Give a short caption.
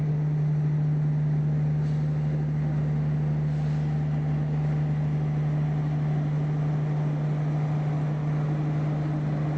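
CC201 diesel-electric locomotive engine running with a loud, steady low hum.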